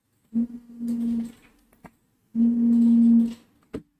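A man's voice humming twice at a low, steady pitch, each hum lasting about a second, with a single click between them.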